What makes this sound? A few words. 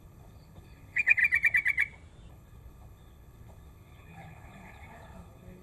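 bulbul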